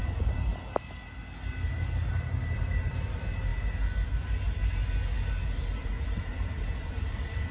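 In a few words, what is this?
diesel locomotive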